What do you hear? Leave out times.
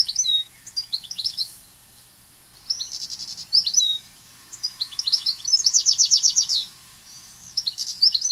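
A male European goldfinch singing.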